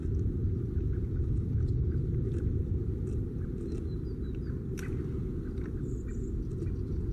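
Steady low outdoor rumble picked up by a fixed wildlife camera's microphone, with faint scattered ticks and a couple of brief, thin high chirps.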